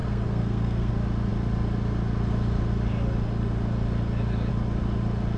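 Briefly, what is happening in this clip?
Steady low engine drone and road noise from a vehicle cruising at constant speed, heard from on board.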